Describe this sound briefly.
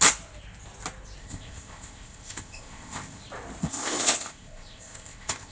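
A cardboard box being opened with a cutter knife: scattered clicks and scrapes.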